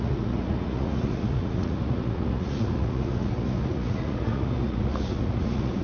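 Steady low drone of a running vehicle engine over constant road noise, with two short hisses about two and a half and five seconds in.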